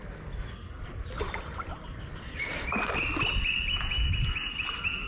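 A baitcasting reel being cranked to retrieve a lure: a steady high whir with rapid, even clicking that starts about halfway in.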